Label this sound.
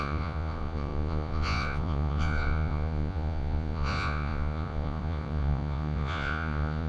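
bird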